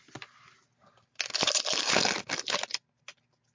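Hockey trading cards being handled and shuffled between the fingers, a loud crinkly rustle about a second in that lasts over a second, with a fainter rustle at the start.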